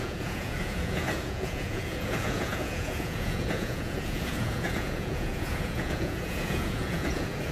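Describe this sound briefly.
Norfolk Southern freight train cars rolling past in a long steady rumble, with the clickety-clack of wheels over the rail joints and faint thin squeals from the wheels now and then.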